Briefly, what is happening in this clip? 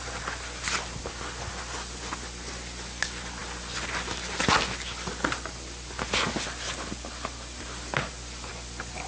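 Leather upholstery cover rustling and rubbing as it is pulled and smoothed over a button-tufted chair back.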